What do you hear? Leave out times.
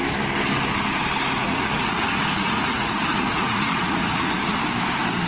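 Airbus H125 helicopter with its single turboshaft engine, coming in and landing close by. The main rotor beats steadily over a high turbine whine.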